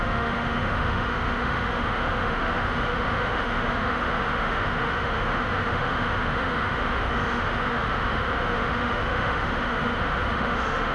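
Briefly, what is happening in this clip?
A vehicle engine idling steadily.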